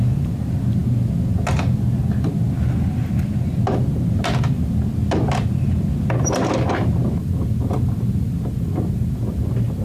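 Scattered light clicks and soft rustles as crumpled tissue paper is handled and dropped into the plastic rear hopper of a toy garbage truck, with a short burst of rustling about six and a half seconds in. A steady low hum runs underneath.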